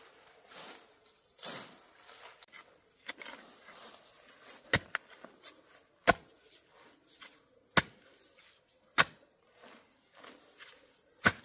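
A series of sharp knocks, about five, spaced one to two seconds apart, among softer rustling, with a faint steady chirring of insects behind.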